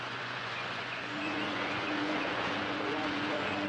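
Shortwave radio static between transmissions: a steady hiss, joined about a second in by a steady low tone that holds.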